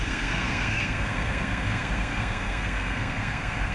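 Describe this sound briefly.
Steady rush of wind over the microphone of a paraglider in flight, with a low rumbling buffet.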